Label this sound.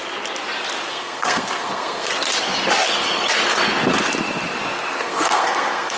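footsteps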